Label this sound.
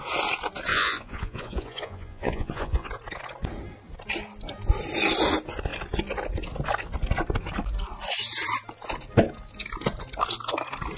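noodle slurping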